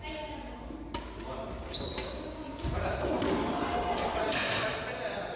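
Doubles badminton rally in a large echoing hall: sharp racket hits on the shuttlecock and footfalls on the wooden court floor, with players' voices calling out in the second half.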